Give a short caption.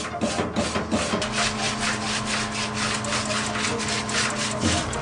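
Scrubbing and rubbing a greasy metal transmission part in a parts washer: a quick irregular run of scraping strokes, with knocks as the part is turned over on the washer's steel grate.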